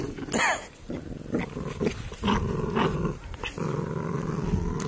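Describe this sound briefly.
Three-month-old pitbull puppy growling in short repeated bouts.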